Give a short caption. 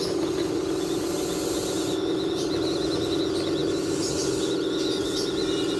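Remote-control D11 bulldozer's electric track motors and gearboxes whining steadily as it drives and pushes dirt.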